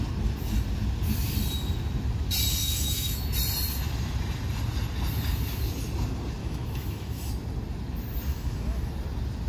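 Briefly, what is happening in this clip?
Freight train of double-stack container cars rolling past at close range.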